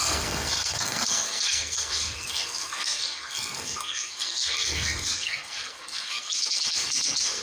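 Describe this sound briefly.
Many small caged songbirds chirping and twittering over one another, with wing flutters and light clicks among them.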